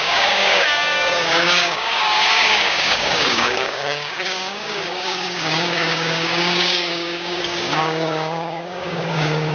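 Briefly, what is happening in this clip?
Rally car engine revving hard, its pitch climbing and dropping again and again through gear changes as it approaches at speed.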